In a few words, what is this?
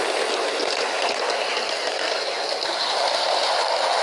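model train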